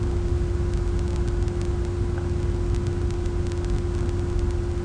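Steady background hiss and low rumble with a constant hum tone, sprinkled with faint clicks: the recording's own noise while nothing else sounds.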